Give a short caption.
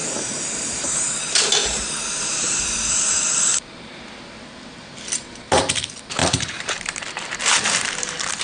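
Metalworking at a bench: thin steel rods clinking and rustling as they are handled.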